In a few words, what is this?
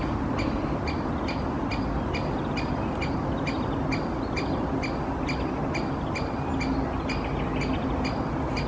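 woodpecker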